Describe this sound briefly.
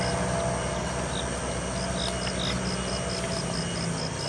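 A steady low motor hum under rapid, high pulsed chirping that comes in repeated trains.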